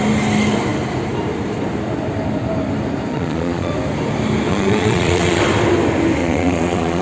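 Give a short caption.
A large sleeper coach bus moving past at close range.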